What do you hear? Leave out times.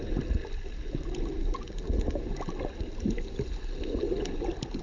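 Muffled water noise heard from just under the sea surface.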